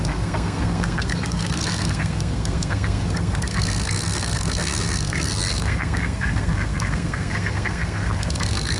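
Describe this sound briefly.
Large spinning reel being wound in while a small carp is played on the line.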